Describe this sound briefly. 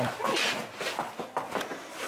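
Horse's hooves knocking and clopping irregularly on the barn floor as it is led out of its stall, with low voices in between.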